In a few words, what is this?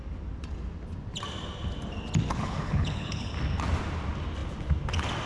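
badminton rally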